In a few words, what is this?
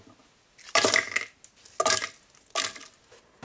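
blender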